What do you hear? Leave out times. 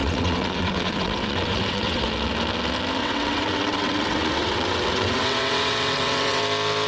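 Modified 4x4 pulling truck's engine at full throttle on a pull. After a low rumble.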